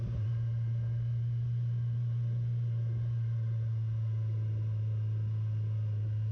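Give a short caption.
Motorcycle engine running steadily at cruising speed, a loud even drone. Three short spells of low rumble break in.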